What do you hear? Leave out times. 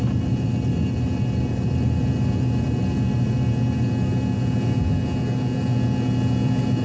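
Rolls-Royce AE 3007A1 turbofan of an Embraer EMB 145 running at takeoff and climb thrust, heard close to the engine. It is a loud, steady jet noise.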